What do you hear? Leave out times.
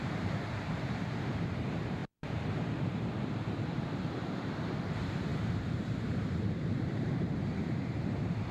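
Surf breaking steadily on a beach, with wind buffeting the camcorder microphone.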